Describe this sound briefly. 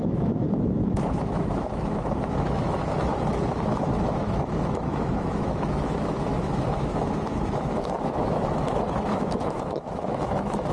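Off-road vehicle driving over a rough gravel mountain road: a loud, steady rumble of engine and tyres on gravel.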